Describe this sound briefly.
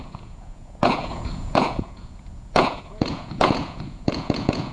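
Pistol fire from several shooters on a line.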